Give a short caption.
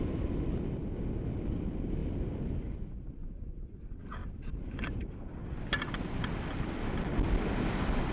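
Rushing air of a paraglider in flight buffeting the microphone of a camera on a selfie stick: a loud, steady low rush that eases a little now and then.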